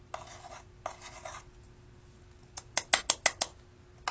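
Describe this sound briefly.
Metal spatula scraping and crumbling pressed eyeshadow out of the pans of a plastic palette, a steady run of fine scratchy strokes.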